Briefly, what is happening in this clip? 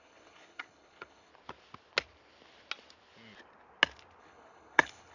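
Hatchet splitting firewood into kindling: several light taps of the blade into the wood.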